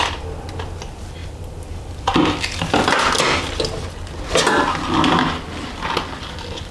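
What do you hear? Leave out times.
Aluminium foil crinkling and rustling as raw chicken is turned and pressed on a foil-lined baking tray, with a metal spoon clinking and scraping in a bowl of seasoned oil. The rustling comes in irregular bursts over a steady low hum.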